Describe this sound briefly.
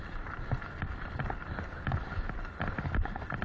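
Bicycle rolling fast over a loose gravel track: irregular knocks and rattles as the wheels hit stones and the frame and camera mount jolt, over a steady crunch of tyres and wind hiss.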